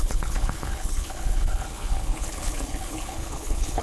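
Kitchen tap running into a pan of raw chicken feet in a stainless steel sink, water splashing as a gloved hand rubs and turns the feet to rinse them. A few light knocks sound about half a second to half a second in and again near the end.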